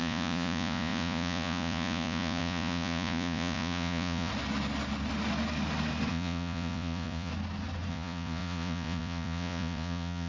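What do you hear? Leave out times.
Small propeller plane's engine running steadily, heard from inside the cockpit as a loud, even drone.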